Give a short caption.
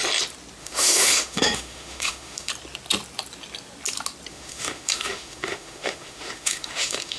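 Close-up eating sounds of a person chewing and biting pieces of Sichuan peppercorn chicken, with irregular wet crunches and a few louder bites.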